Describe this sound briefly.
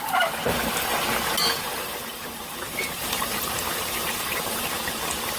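Pork chunks frying in lard in an enamelled cast-iron Dutch oven: a steady sizzle, with a slotted metal spatula scraping and clicking against the pot about a dozen times as the meat is turned to brown its other side.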